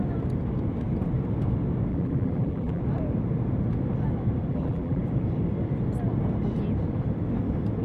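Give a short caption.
Steady low drone of an Airbus A330-300 airliner's engines and airflow heard inside the passenger cabin during the approach to landing, unchanging throughout.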